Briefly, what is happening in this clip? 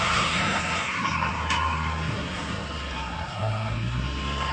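Massey Ferguson 260 turbo tractor's diesel engine running steadily under load as it pulls a heavily laden sugarcane trolley.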